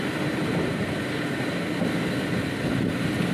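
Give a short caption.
Small tourist train running on its track, a steady rumble with a few sharp clicks from the wheels over the rails and a faint high steady whine, as it rolls in alongside a station platform.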